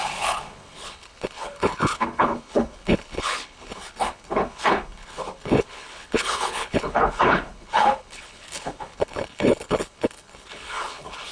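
Pine boards being handled on a wooden workbench: scattered soft rubs, scrapes and light knocks of wood on wood. At the very start, the last of a circular saw blade spinning down fades out.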